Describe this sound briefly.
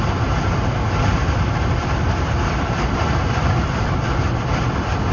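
Steady road noise inside a car's cabin at highway speed: a constant low tyre and engine rumble that holds level throughout.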